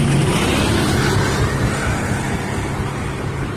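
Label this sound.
rail vehicle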